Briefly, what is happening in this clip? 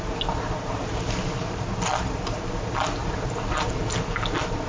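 Sea grapes (seaweed) being chewed with the mouth close to the microphone.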